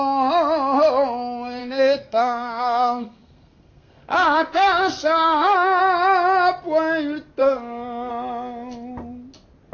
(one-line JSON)
{"title": "Henson Park Hotel", "date": "2010-09-21 18:58:00", "description": "A capella Flamenco", "latitude": "-33.91", "longitude": "151.16", "altitude": "20", "timezone": "Australia/Sydney"}